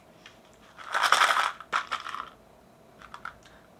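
Small sugar-coated chocolate buttons rattling and clattering as one is picked from a pack: two short rustling bursts about a second and two seconds in, then a few light clicks.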